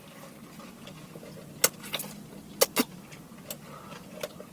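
Low steady hum of a car's cabin, broken by several short sharp clicks and taps, the loudest two close together about three seconds in.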